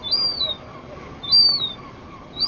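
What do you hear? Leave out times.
Juvenile herring gull begging for food.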